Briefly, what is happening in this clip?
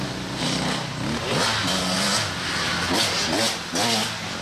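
Enduro dirt bike engines revving and accelerating along a muddy forest trail, the engine pitch rising and falling again and again as riders work the throttle through the turns.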